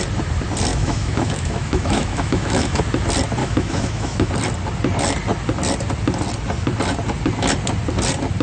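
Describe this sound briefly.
Ratchet wrench clicking in irregular runs of short sharp ticks while loosening a fuel-tank mounting bolt, with a low steady rumble underneath.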